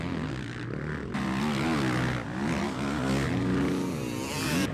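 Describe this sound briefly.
Motocross bike engines revving, their pitch rising and falling with the throttle.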